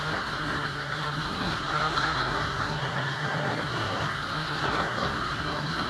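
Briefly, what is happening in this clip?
Electric motors and propellers of an FPV model aircraft, heard from its onboard camera.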